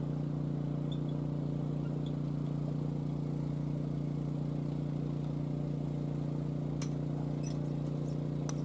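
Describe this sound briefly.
A running motor's steady low hum, unchanging throughout, with a few light metallic clicks and knocks from hands working a metal pipe fitting.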